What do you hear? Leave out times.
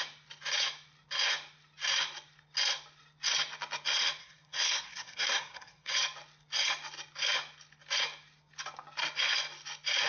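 Hook tool cutting the inside of a wooden bowl on a foot-powered pole lathe.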